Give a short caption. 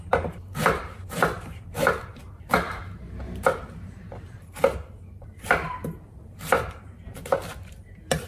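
Chef's knife cutting a whole pineapple on a wooden cutting board: a run of irregular sharp chops as the blade goes through the rind and flesh and knocks on the board.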